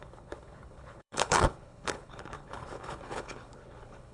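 Wrapping crinkling and rustling as it is handled by hand, in irregular bursts, with the loudest crinkle about one and a half seconds in.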